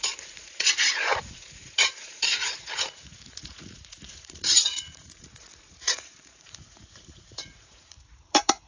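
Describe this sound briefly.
A spoon stirring and scraping food in a cooking pot, in irregular strokes.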